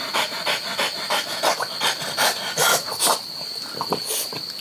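French bulldog panting quickly, about three to four short breaths a second.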